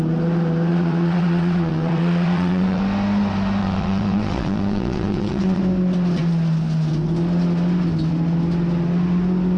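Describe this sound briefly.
Folkrace car's engine, heard from inside the stripped, roll-caged cabin, running hard at high revs during a race on a dirt track.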